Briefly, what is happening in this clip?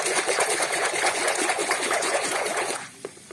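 A hand swishing a toy through a bucket of muddy, foamy water.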